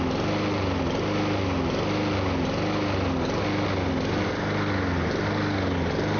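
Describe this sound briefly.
Honda GCV lawn mower engine running and surging.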